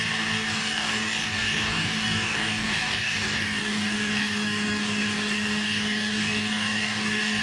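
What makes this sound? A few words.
motorcycle engine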